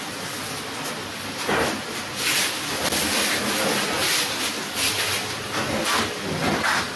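Masking tape being pulled off a painted wall in a series of short ripping rasps. The rips start about one and a half seconds in and come quicker and louder toward the end.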